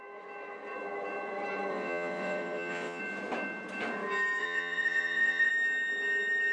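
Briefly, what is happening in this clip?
Norfolk Southern work train of camp cars and track machines rolling past at close range. Its wheels squeal in several high, steady tones that come and go and shift over the rumble of the cars.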